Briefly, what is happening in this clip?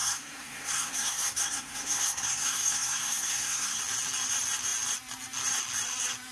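Hand-held rotary tool grinding the aluminium intake port of an Echo CS-670 chainsaw cylinder: a high motor whine over a rasping grind that rises and falls as the bit bites and eases off.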